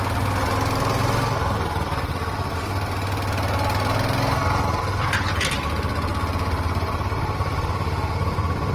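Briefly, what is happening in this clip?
Engine of a moving road vehicle running steadily at travelling speed, with a hiss of road and wind noise. A brief high squeak comes late on.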